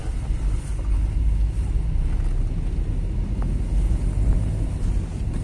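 Car driving at a steady pace, a continuous low engine and road rumble heard from inside the cabin.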